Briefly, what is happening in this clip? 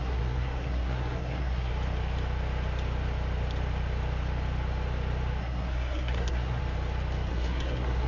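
Engine idling steadily with a deep, even hum, with a few faint clicks over it.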